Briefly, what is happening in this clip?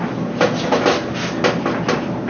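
Irregular clicks and knocks of pliers and plastic push-pin clips against the thin sheet-metal back panel of an opened LCD TV, as the pin tabs are squeezed to free the old LED backlight strips. A steady low hum runs underneath.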